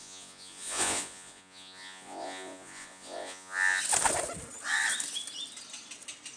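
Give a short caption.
Domestic pigeons in a loft flapping their wings in short, irregular flurries.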